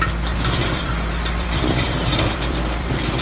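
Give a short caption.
Compact tractor engine running steadily under load, driving a Woodland Mills WG24 PTO stump grinder whose 24-inch cutter wheel grinds into a stump and the soil around it. A few sharp cracks and clatters of cutting and flying chips come now and then.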